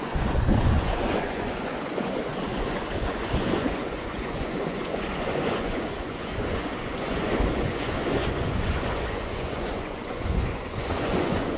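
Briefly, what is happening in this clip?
Fast, shallow river rushing over rocks in riffles, a steady wash of water.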